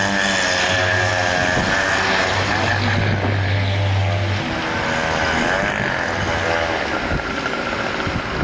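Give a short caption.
Steady wind noise buffeting the microphone.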